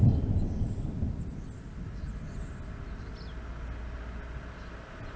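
Rolling thunder rumbling, loudest at the start and dying away over the first couple of seconds.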